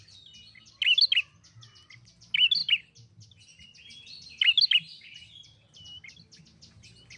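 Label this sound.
songbird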